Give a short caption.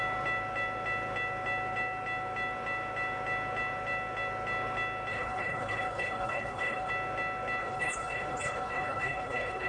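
Railway level-crossing warning bell ringing in a steady, rapid pulse, warning of an approaching train.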